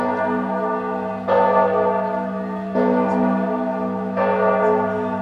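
Bell of the Maria Neustift pilgrimage church ringing, with a fresh stroke about every second and a half and the hum of each carrying into the next.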